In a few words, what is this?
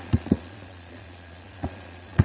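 clicks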